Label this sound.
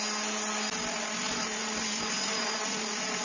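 power tool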